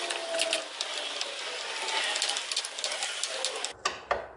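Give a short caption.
Hand-tool work on an ATV's front control arm.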